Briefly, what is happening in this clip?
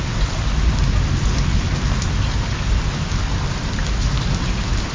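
Steady heavy rain.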